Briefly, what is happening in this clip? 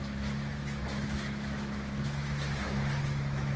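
Steady engine hum of a concrete pump running during a slab pour, with a few sharp knocks.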